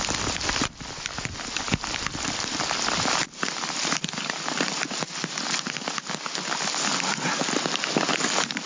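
Heavy downpour falling on a lake, a dense hiss of rain with many sharp ticks of drops striking close by. A low rumble underneath drops away about three and a half seconds in.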